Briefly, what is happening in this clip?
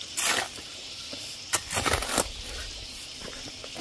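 Metal shovel scraping and scooping through a sand and cement mix on a concrete slab.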